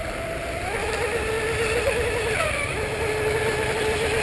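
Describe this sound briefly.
GRX rigger RC boat's electric motor whining as it laps the pond, the pitch dipping and recovering a few times as it turns.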